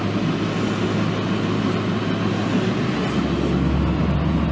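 International T444E turbo-diesel V8 of an IC Bus CE Series school bus running as the bus drives, heard from inside the cab. Its steady low drone drops to a lower pitch about three seconds in.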